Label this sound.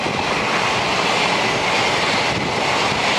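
passenger train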